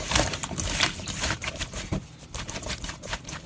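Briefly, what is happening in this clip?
Hands mixing salted cubes of daikon radish in a stainless steel bowl.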